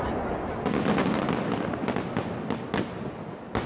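Aerial firework shells bursting: a rolling rumble, then a rapid string of sharp bangs from about a second in, with two louder single reports near the end, each trailing an echo.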